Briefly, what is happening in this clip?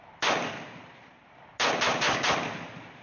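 Century Arms C39V2 milled AK-pattern rifle in 7.62×39 firing dozens of shots.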